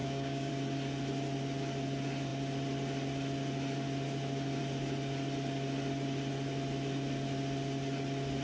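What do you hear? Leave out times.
A steady machine hum holding a few constant pitches.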